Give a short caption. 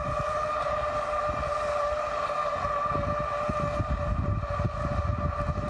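Small remote-controlled boat's electric motor giving a steady high whine as it tows a fishing net out across the water, its pitch sinking slightly as it goes. Wind gusts rumble on the microphone underneath.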